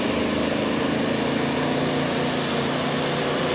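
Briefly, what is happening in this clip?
Mack semi truck's diesel engine working hard under full load as it pulls the sled.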